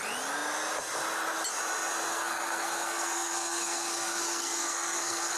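Personal bullet-style blender motor starting up with a rising whine, then running steadily as it grinds toasted bread and parsley into crumbs.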